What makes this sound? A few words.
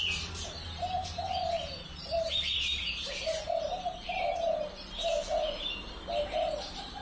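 dove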